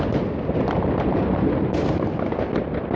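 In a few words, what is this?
fireworks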